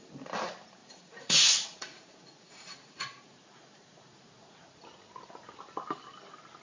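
A green glass bottle of sparkling mineral water is opened. The gas escapes with a short, loud hiss about a second in, after a smaller hiss a second earlier. Near the end the water is poured into a wine glass, a trickle that rises in pitch as the glass fills.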